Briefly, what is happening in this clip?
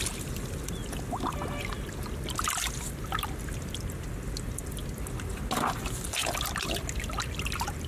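Muddy water sloshing and trickling as hands and a scoop work through a water-filled mud hole.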